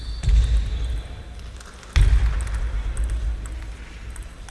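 Table tennis play in a sports hall: three dull thumps against steady hall noise, the second a sharp knock just after two seconds in.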